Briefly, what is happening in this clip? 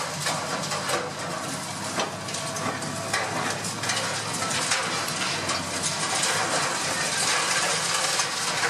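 High-reach demolition excavator crushing the concrete walls of a grain silo: a continuous crackle and clatter of breaking concrete and falling rubble over the machine's steady engine drone.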